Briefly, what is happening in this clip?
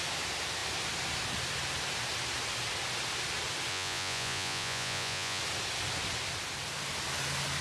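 Porte cochere water-wall fountain: water sheeting down stone walls and splashing into the troughs below, a steady rushing hiss.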